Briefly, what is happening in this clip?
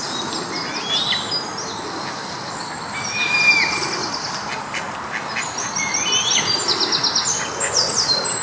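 Mallard ducks quacking on a pond, amid a busy, continuous chorus of small birds' chirps and quick trills, over a steady background hiss.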